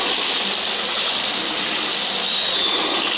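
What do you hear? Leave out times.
Small wild birds bathing in a shallow woodland puddle: irregular splashing and water sounds over a steady background of insects and bird chatter.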